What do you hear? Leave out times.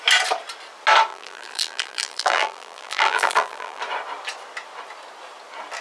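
Irregular clicks, taps and small metal clinks from hands adjusting a 9-inch Mastercraft bandsaw's upper blade guide and thrust bearing, with a wooden support block knocking against the saw.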